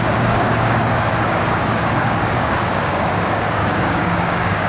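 Nelson traveling 'tractor' sprinkler running: a steady hiss of water spraying from its rotating arms, with a steady low hum underneath.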